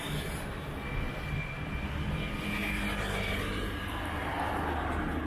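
Engine drone of a passing vehicle, swelling to its loudest about two and a half seconds in and easing off after.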